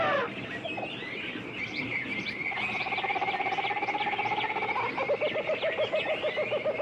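Jungle soundscape of animal calls. A loud pitched blast rises and holds for about a second before cutting off, then many short bird chirps sound over a rapidly pulsing, trilling call that drops in pitch a little past the middle.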